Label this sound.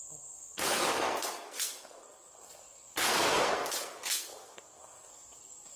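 shotgun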